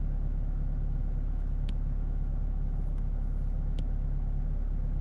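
Steady low background rumble with a constant hum, and two faint taps of a stylus on a tablet screen, about two seconds apart.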